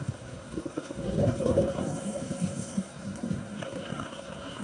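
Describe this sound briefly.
Scuba diver's regulator breathing underwater.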